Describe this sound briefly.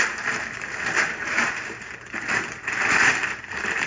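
Wrapping paper rustling, crumpling and tearing in repeated bursts as presents are unwrapped.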